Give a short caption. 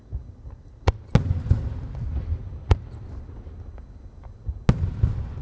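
Aerial firework shells bursting overhead: a string of sharp bangs, several in quick pairs, each trailing off into a low rolling rumble.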